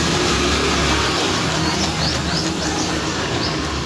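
A motor vehicle passing close by, its low engine noise swelling and fading within the first second and a half, followed by a few short rising bird chirps.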